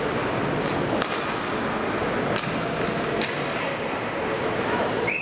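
Ice hockey in an indoor rink: steady noise of skates on the ice, a few sharp clacks of sticks and puck, and voices. Near the end a referee's whistle blows one long, steady note to stop play.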